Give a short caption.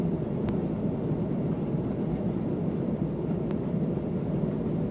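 Cabin noise of an Embraer ERJ-195 airliner rolling along the runway: a steady low rumble of its turbofan engines and the rolling, fading gradually as the jet slows.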